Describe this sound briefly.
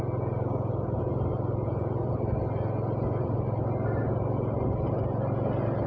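Steady road rumble of a vehicle riding along a highway.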